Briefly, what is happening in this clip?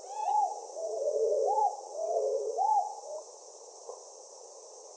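Andaman cuckoo dove calling.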